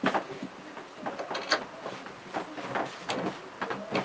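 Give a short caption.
Glass of a Siemens mobile phone's LCD screen cracking under the pressure of a bench vise.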